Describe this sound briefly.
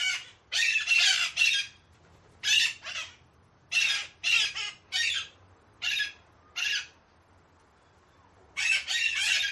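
Parakeets giving harsh, rasping screeches in quick runs of several calls, with short pauses between the bouts.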